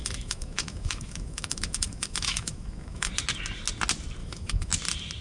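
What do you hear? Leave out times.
Wood campfire crackling: irregular sharp pops and snaps.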